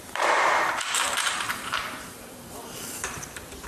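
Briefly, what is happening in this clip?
Scattered clicks and light knocks of hand tools being handled on a stepladder's top tray.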